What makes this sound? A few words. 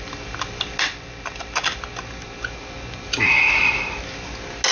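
metal parts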